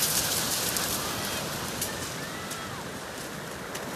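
A group running barefoot down a pebble beach, the stones crunching and clattering underfoot, with surf washing in behind. The crunching is loudest at first and fades as the runners move off toward the water.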